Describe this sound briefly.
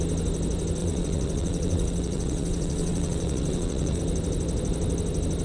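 Gyrocopter in flight, its engine and propeller running at a constant steady pitch: a strong low hum with a thin high whine above it and a rush of air noise.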